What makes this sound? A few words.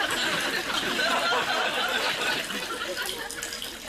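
audience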